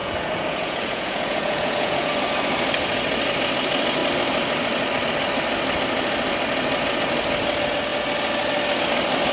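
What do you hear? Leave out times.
Fendt tractor's diesel engine idling steadily.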